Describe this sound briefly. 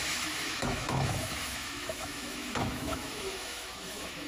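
Chicken wings sizzling in a stainless steel pot as the pot is shaken and tossed on an electric coil stove.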